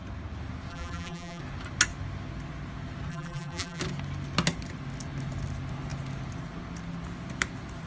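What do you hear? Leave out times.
Scattered sharp clicks and taps of plastic and metal laptop parts being handled during reassembly.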